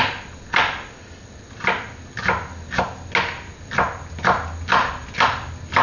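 Chef's knife chopping red bell pepper on a cutting board: a run of sharp knocks as the blade hits the board, about two a second, with a short pause about a second in.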